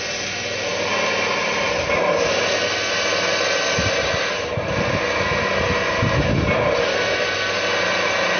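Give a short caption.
Drive of a radio-controlled model CAT excavator working its arm.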